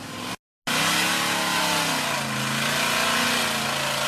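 Mud-bogging pickup truck's engine revving hard under load, its pitch wavering up and down, over a dense rushing noise of tyres churning through deep mud. The sound cuts out for a moment about half a second in, then comes back loud.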